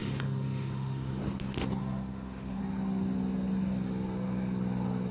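A steady mechanical hum, like an engine or motor running, holding several even tones, with two sharp clicks just under two seconds in.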